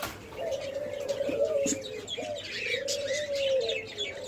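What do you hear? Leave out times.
Diamond doves cooing repeatedly, low soft coos following and overlapping one another, with higher chirps from small birds and a few sharp clicks.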